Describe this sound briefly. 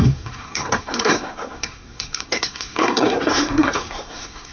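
Hands handling a knife block and a taped cardboard box.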